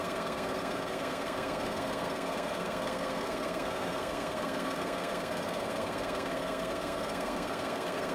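Steady mechanical hum with several constant tones over a faint hiss, unchanging throughout.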